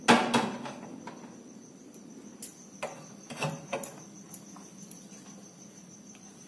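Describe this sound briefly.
Metal knocks and clatter as an aluminium kadai is handled and set down on a gas stove's burner grate.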